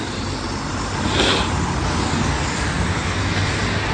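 Road traffic on a wet street: a steady low rumble with tyre hiss, and a brief louder hiss about one and a half seconds in.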